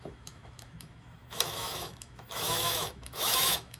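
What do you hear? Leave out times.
Electric drill with a step drill bit boring a hole through a car's painted trunk lid in about a dozen short bursts of trigger.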